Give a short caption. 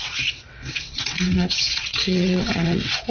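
Paper rustling and crinkling with small sharp clicks as planner pages and a sticker sheet are handled and slid across a table.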